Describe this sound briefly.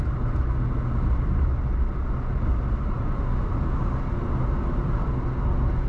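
Steady road and engine noise inside a car cruising at highway speed: a constant low rumble of tyres and engine with an even hum.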